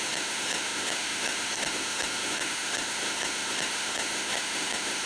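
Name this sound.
ticking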